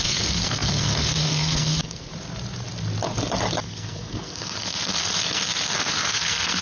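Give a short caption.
Vegetables and leafy greens frying in hot oil, stirred with a spatula. The sizzle comes and goes in several short stretches, cut off abruptly between them, with scattered scrapes and taps of the spatula on the pan.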